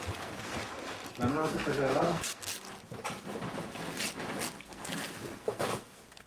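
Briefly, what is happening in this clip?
Wrapping paper being torn and crinkled off a present in a series of short rips.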